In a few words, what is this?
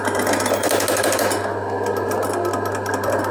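kiddie ride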